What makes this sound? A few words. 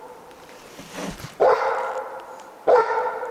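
dog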